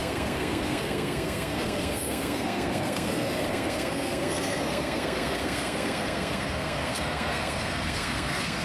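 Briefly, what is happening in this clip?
Norfolk Southern diesel locomotive horn blowing the grade-crossing signal: long, long, short, long.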